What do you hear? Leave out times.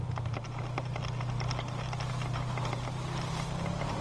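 Side-by-side UTV engine running under way, its note shifting up and down several times, with frequent rattling and knocking over it.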